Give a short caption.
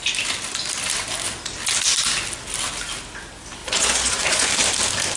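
Crinkling of a plastic produce bag and rustling of fresh lettuce leaves being pulled out and laid on a plate, with scattered light clicks.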